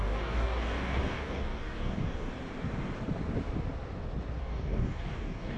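Road noise of a moving vehicle under wind rumbling on the microphone, a dense steady rush with a heavy low rumble; the upper hiss cuts off abruptly near the end.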